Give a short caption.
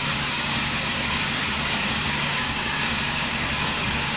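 Band sawmill running steadily, its band-saw blade cutting lengthwise through a timber slab over a constant low drone from the machine's drive.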